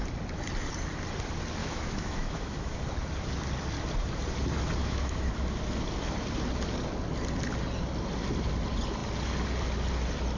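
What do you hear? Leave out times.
Wind buffeting the microphone over small waves lapping on a sandy shoreline, a steady rush of noise.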